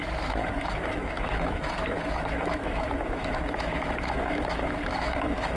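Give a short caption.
Bicycle ridden over a rough tarmac path, picked up by a handlebar-mounted action camera: a steady tyre rumble with frequent small clicks and rattles from the bike.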